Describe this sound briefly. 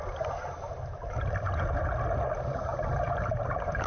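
Scuba diving heard from underwater: a steady low muffled rumble.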